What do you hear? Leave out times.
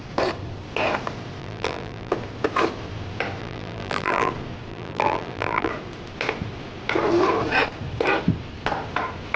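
Metal spoon tapping and scraping against the pot of a small electric cooker while pressing and stirring butter melting in oil, over a faint sizzle.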